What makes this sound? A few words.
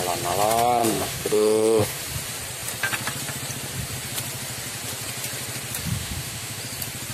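ambience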